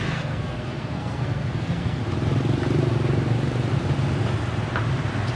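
Street traffic: motorbike and car engines running past, a steady low hum that grows louder about two and a half seconds in and then eases off.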